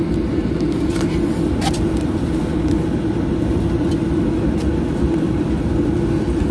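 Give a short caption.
Steady cabin noise of a jet airliner taxiing: a constant engine hum over a low rumble.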